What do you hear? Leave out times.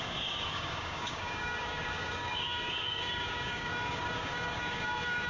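Dense road traffic with vehicle engine noise and horns sounding.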